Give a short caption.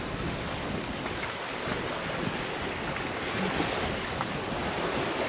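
Steady rush of wind and waves on a lakeshore.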